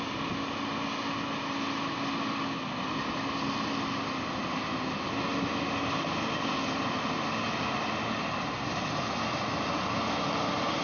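Mercedes-Benz Actros manure-spreader truck driving across a stubble field, its diesel engine running steadily and growing a little louder as it comes closer.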